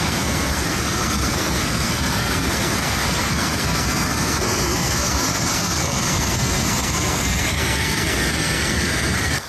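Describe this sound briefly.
Steady rushing of water over a small river waterfall and rapids, with a flickering low rumble underneath.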